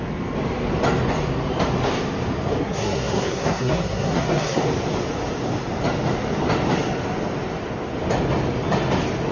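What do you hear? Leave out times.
R46 subway cars of a departing train running past at close range: a steady loud rumble broken by quick clicks as the wheels cross rail joints.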